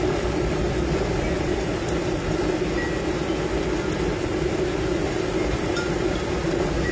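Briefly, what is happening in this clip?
Tubular wind chime ringing irregularly as storm wind tosses it, its clear tones scattered over a steady rushing noise of strong wind.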